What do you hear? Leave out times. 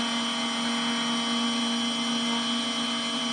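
FABtotum personal fabricator's milling spindle running at a steady speed while a 0.1 mm engraving bit mills isolation traces into a copper-clad PCB. It makes a constant whine with several held tones.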